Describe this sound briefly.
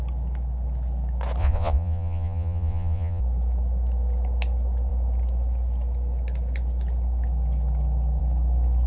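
Several cats eating dry kibble, a scatter of small crunching clicks over a steady low hum.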